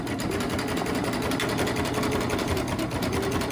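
Baby Lock Triumph serger running steadily with a rapid, even stitching rhythm, sewing a plain knit binding strip through its bias binder attachment, with a single click about one and a half seconds in.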